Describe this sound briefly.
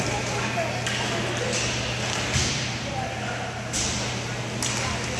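Roller hockey play in an echoing indoor rink: sharp clacks of sticks and puck at irregular intervals over a steady low hum.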